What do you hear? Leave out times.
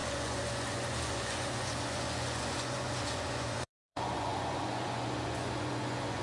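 Wood chipper's engine running steadily at speed: a loud, continuous drone with an even pitch.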